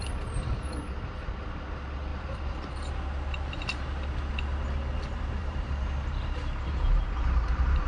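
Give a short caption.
A steady low rumble runs throughout, with a few faint light clicks as a brass hose fitting and gladhand are handled.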